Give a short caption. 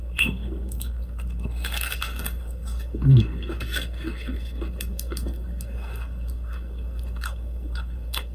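Close-miked chewing of a crunchy hard-shell taco: the shell crackles and crunches in many small, crisp snaps.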